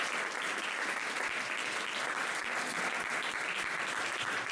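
Audience applauding, many hands clapping steadily and densely.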